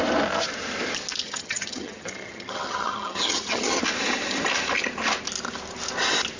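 Close-miked mukbang eating sounds: a string of sharp clicks and wet bites as a mouthful of sauced shredded boiled chicken is taken with chopsticks and chewed.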